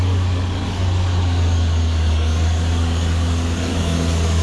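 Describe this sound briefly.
Heavily loaded diesel truck's engine labouring up a steep climb.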